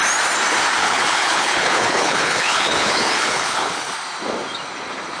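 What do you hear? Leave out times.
Container freight train hauled by Siemens ES64U2 electric locomotives passing close by: a steady loud rumble and clatter of wagons rolling over the rails.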